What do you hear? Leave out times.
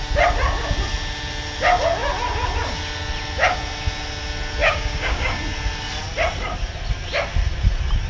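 A dog barking repeatedly.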